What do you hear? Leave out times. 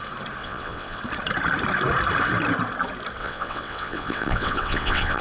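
Scuba regulator breathing underwater.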